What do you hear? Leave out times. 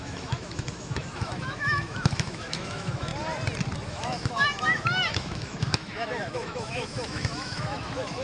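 Volleyball being struck during a beach volleyball rally.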